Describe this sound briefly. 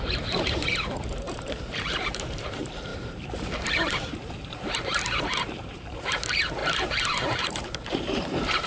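Irregular water splashing as a hooked chum salmon is reeled in to the wall on a spinning reel, over a steady low rumble of wind on the microphone.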